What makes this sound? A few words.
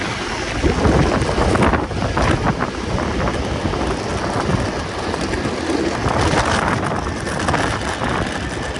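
wind noise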